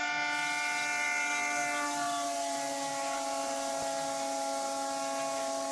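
Passenger train horn sounding continuously, its tones sagging a little in pitch about one and a half seconds in, over the rushing noise of the passing train.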